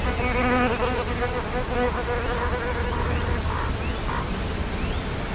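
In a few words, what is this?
insect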